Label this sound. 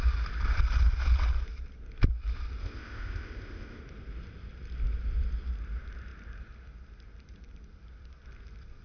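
snowboard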